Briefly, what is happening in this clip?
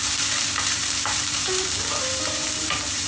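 Chopped onion, green chillies and curry leaves sizzling as they fry in hot oil in a non-stick frying pan, stirred with a wooden spatula that clicks and scrapes against the pan many times.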